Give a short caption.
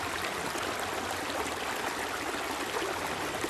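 Shallow rocky stream flowing over stones and small cascades, a steady, unbroken sound of running water.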